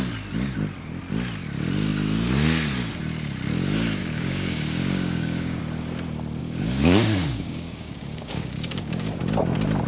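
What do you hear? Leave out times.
BMW R 1250 GS's 1,254 cc flat-twin boxer engine revving up and down over and over as the motorcycle is ridden off-road, the pitch climbing and falling with each throttle opening.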